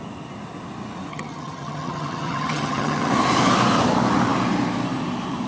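A car driving past, growing louder to a peak about three and a half seconds in, then fading away.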